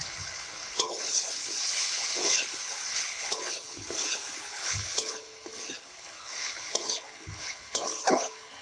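Shredded cabbage and vegetable filling sizzling in a metal karahi. A spatula stirs and tosses it, with repeated scrapes and clicks against the pan starting about half a second in.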